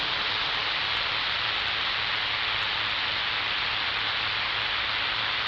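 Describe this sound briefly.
Steady static hiss from a CB radio receiver, with a faint low hum underneath, while no one is transmitting clearly on the channel.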